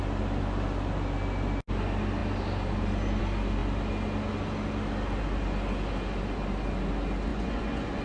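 Deutsche Bahn ICE high-speed train humming at the platform under a station train shed: a steady drone with a low hum. The sound cuts out for an instant a little over one and a half seconds in.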